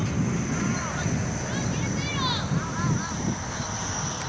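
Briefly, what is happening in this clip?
Wind on the camera microphone, a steady low rumble.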